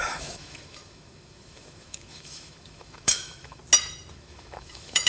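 Tableware clinking: two sharp clinks with a brief ring about three and three and a half seconds in, and a couple of lighter knocks near the end.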